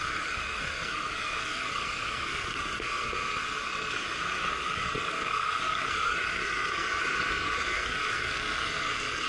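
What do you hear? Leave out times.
Radio-controlled model tug's motor and propeller running with a steady high whine that fades away as the boat moves off.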